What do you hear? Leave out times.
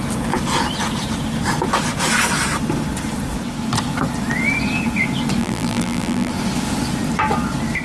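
Outdoor ambience: birds chirping now and then over a low steady hum, with scattered sharp clicks and knocks of dishes and pots being handled.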